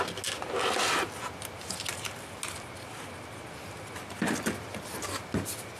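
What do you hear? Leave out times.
Scattered clicks, taps and brief scrapes of plastic and metal laptop parts and a small screwdriver being handled during laptop disassembly, with a few sharp knocks among them and quiet gaps between.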